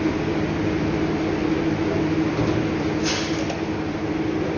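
A steady low hum over even background noise, with a brief high hiss about three seconds in.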